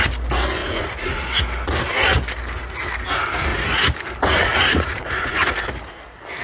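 Fibreglass filler that is starting to set being scraped off a mixing board and worked into a hole in caravan bodywork: a run of irregular scrapes, quieter shortly before the end.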